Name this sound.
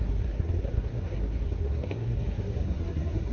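ATV engine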